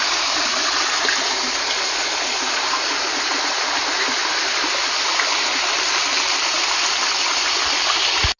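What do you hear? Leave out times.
Small mountain waterfall spilling over red porphyry rock into a natural rock pool: a steady rush of falling, splashing water.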